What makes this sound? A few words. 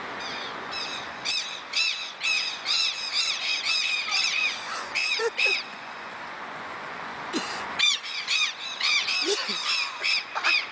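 lapwing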